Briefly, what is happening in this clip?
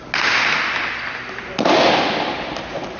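Jai alai pelota cracking against the court walls and floor during a rally, each hit ringing out in a long echo through the enclosed court.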